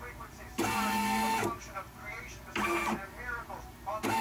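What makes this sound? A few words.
embroidery machine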